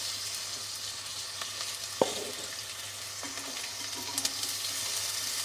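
Sliced red onion sizzling in hot olive oil in a frying pan, a steady hiss that grows a little louder near the end as more onion is scraped in.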